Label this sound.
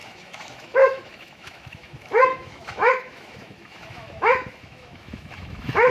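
dog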